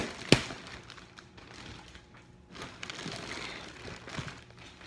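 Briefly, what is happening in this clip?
Clear plastic bag crinkling and rustling in irregular bursts as a leather handbag is worked out of it and the plastic is peeled away.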